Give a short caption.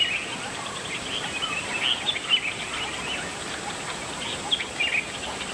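Forest birds chirping and calling off and on, short high chirps over a steady high-pitched whine and a constant background hiss.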